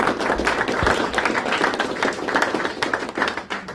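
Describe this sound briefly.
Small audience applauding.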